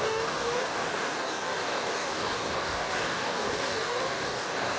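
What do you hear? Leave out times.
Steady, even rushing noise throughout, with a few faint short rising squeaks.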